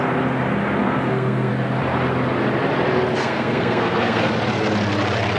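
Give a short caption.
Twin-engine propeller plane flying over, its piston engines droning steadily, the pitch sliding slowly as it passes.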